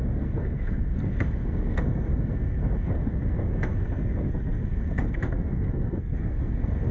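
Steady wind buffeting the microphone over water rushing along the hull of a heeled sailboat under way. A few faint clicks sound through it.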